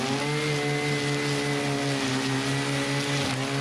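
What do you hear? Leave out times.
Echo 2620T two-stroke string trimmer running at high throttle while cutting grass, its engine pitch dipping and recovering several times as the line bites into growth.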